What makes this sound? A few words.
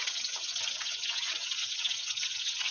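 frying food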